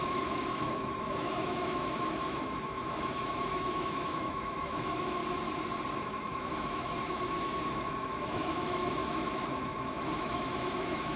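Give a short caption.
Garros RT-1801 large-format printer running, its print-head carriage shuttling back and forth across the roll.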